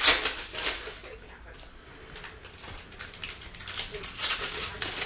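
Plastic trading-card pack wrappers being torn open and crinkled by hand. One burst of crackling comes right at the start, quieter handling follows, and a second burst comes about four and a half seconds in.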